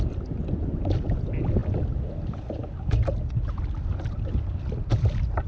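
Wind buffeting the microphone with water sloshing against a sit-on-top kayak's hull, and scattered short knocks and splashes from the fishing tackle and water.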